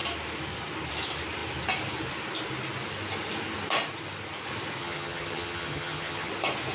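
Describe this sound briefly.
Batter-coated chicken pieces deep-frying in hot oil in an iron kadai, a steady sizzle. A few sharp clinks of a metal perforated skimmer against the pan as the pieces are turned.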